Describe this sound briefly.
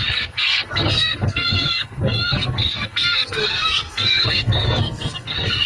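Predator game call playing a bird distress sound.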